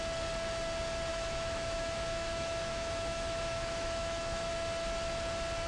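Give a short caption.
Onboard recording of a small brushless motor and propeller (Emax RS2205) on an FPV flying wing in flight.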